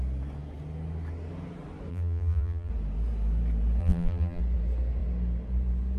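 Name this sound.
truck engine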